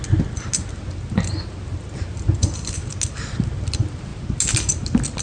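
Small metal dog tags jingling in short clattery bursts as a Shih Tzu shoves and mouths a rubber ball, with the loudest burst about four and a half seconds in.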